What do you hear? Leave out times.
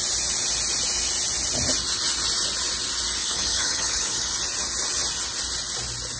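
Oat and banana pancake batter sizzling with a steady hiss as it is poured into a hot buttered nonstick pan, over a low hum.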